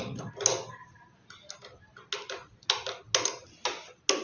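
A pen tapping and scratching against a metal drawer slide, a string of short irregular clicks, as screw-hole positions are marked through the slide's holes onto the wooden drawer side.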